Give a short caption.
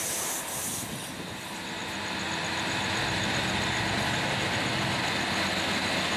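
Street traffic.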